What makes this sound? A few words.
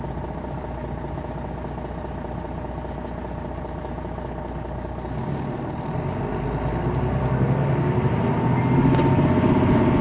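bus engine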